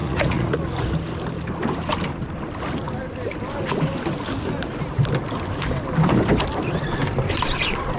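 Swell water lapping and slapping against an aluminium boat hull, with scattered knocks and a couple of louder slaps near the end. A low hum fades out about one and a half seconds in.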